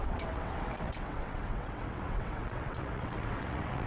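Light metallic clicks and clinks, about a dozen at irregular intervals, from small metal tools or parts being handled, over a steady low rumble.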